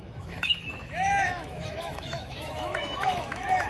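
A metal baseball bat hits a pitched ball with a sharp, ringing ping about half a second in. Voices yell right after.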